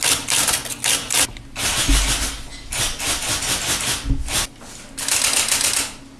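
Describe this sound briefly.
Typewriter being typed on: irregular runs of sharp key strikes.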